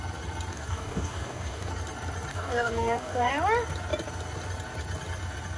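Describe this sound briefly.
KitchenAid stand mixer's motor running steadily, its flat beater turning through thick banana bread batter in a stainless steel bowl.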